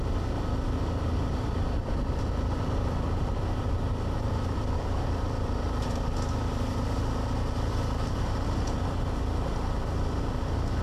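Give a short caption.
Honda XRE300's single-cylinder engine running steadily as the motorcycle rides along a dirt road.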